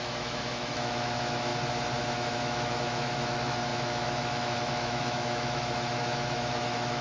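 Bakon BK701D hot air rework handle running with its blower on a very low air flow setting while reflowing solder at 300 °C: a steady hum made of several fixed tones over a soft, even rush of air.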